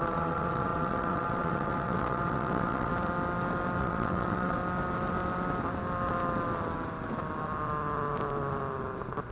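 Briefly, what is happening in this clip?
Nissan 100NX's four-cylinder engine heard from inside the car, driven hard on a track.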